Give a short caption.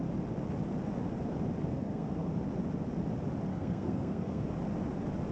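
Robinson R44 helicopter in cruise flight, heard from a camera mounted outside the cabin: steady rotor and engine noise mixed with rushing wind.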